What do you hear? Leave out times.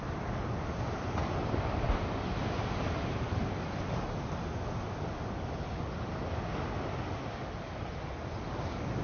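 Ocean surf breaking on a sandy beach.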